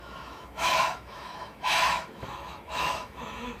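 A man panting heavily, four deep gasping breaths about one a second, out of breath from the exertion of flapping his arms.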